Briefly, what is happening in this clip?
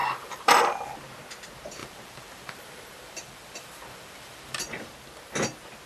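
Metal tools clicking and scraping against a quartz pocket watch's metal case as the back cover is pried off with a flat blade and the movement is worked with tweezers. The clinks come in scattered clusters with quiet between.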